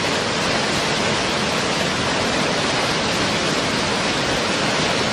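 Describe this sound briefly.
River water rushing over rocky rapids: a steady, even roar of white water.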